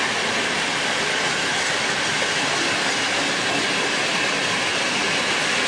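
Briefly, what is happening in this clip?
Low-sided Eamos gondola wagons of a freight train rolling past, their steel wheels running on the rails with a steady rumble and hiss that grows slightly louder.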